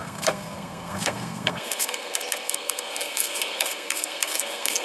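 Kitchen knife slicing an onion and a bell pepper on a thin plastic cutting mat: a few separate blade taps at first, then quicker, irregular taps from about one and a half seconds in. A low background rumble cuts off about one and a half seconds in.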